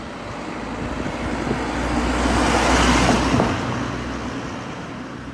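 A car driving past: tyre and engine noise swells to its loudest about three seconds in, then fades away.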